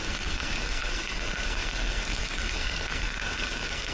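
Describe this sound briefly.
Steady, muffled rumble of a bicycle rolling along wet asphalt, heard from a camera mounted on the handlebars. Light scattered ticks of raindrops hit the camera throughout.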